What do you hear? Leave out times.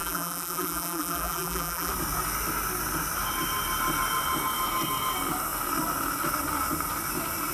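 Dental suction in the patient's mouth hissing steadily, with a faint wet gurgle.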